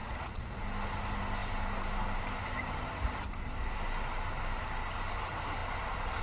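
Steady background hiss and room noise, with a couple of faint clicks.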